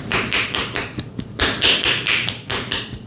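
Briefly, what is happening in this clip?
Percussive head massage.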